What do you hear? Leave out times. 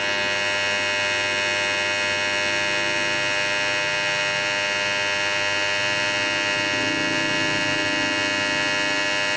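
Cordless electric hair trimmer running steadily: a continuous, even electric buzz with no change in pitch or level.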